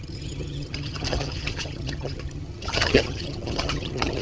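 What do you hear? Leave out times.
Steady low rumble of a kayak sitting on the water, with a faint steady hum.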